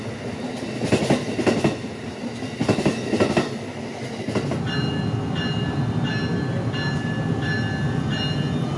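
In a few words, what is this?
passenger train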